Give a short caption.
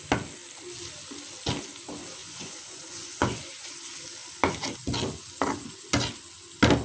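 A spatula scrapes and knocks against a metal pan in irregular strokes, stirring egg and onion-tomato masala over a steady sizzle of frying.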